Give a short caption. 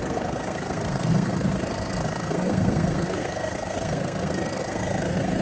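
Small 2-horsepower outboard motor running steadily.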